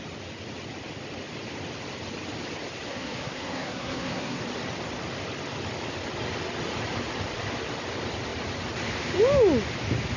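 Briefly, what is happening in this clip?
Strong wind rushing through leafy trees, a steady hiss that slowly swells.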